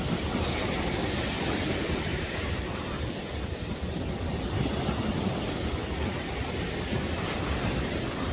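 Wind buffeting the microphone over steady ocean surf, a rough low rush with no distinct events.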